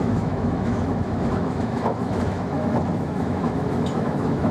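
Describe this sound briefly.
Old four-wheel streetcar running along the street, heard from inside the car: a steady rumble of wheels on rails and rattling of the body, with scattered sharp clicks.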